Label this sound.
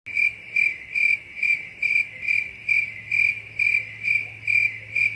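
cricket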